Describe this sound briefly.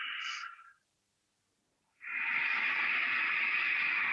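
Ujjayi breathing, the hissing ocean-like breath of yoga practice: two long breaths drawn through a narrowed throat.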